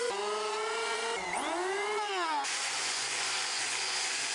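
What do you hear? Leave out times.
Electric hand planer running with a steady high whine.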